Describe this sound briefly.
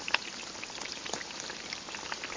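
Small wood stove fire crackling with frequent sharp pops, over a steady bubbling hiss of food simmering in a pot.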